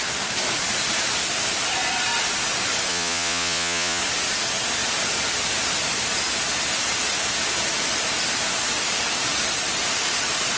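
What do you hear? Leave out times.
CNC oxy-fuel cutting torch hissing steadily as its oxygen jet cuts through steel plate.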